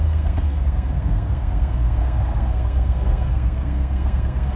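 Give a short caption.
Cab of a 1987 Isuzu Pup pickup on the move: a steady low engine and road rumble, with the engine note rising and falling several times as the truck accelerates and shifts.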